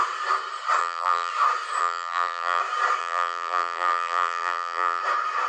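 Recorded steam locomotive chuffing in a steady, even rhythm of about three beats a second, played back through the small speaker of a Gaugemaster Scenic Sounds Module (Steam).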